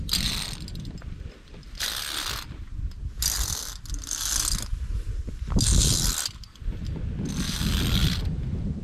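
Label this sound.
carabiner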